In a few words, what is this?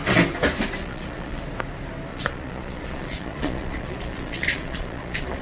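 dog fur rubbing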